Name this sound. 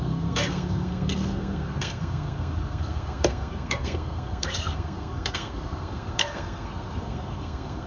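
wok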